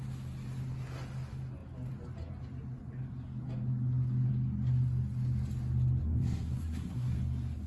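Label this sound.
motor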